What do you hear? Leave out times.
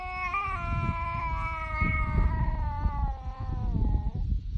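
Tabby cat yowling: three long, drawn-out wailing calls with short breaks between them.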